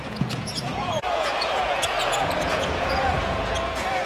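Live basketball game sound on an arena hardwood court: a ball bouncing and sneakers squeaking over a steady crowd murmur. The sound changes abruptly about a second in.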